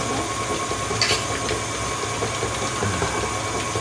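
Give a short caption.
KitchenAid stand mixer running steadily with a constant whine, beating a creamed cake batter of butter, sugar and eggs.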